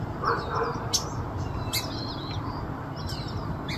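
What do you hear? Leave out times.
Small birds chirping and calling all around, a steady scatter of short high chirps.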